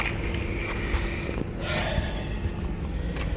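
Handling and movement noise as a person gets into a car's driver seat: scuffing and rustling with a few light clicks and knocks, and the engine not yet running.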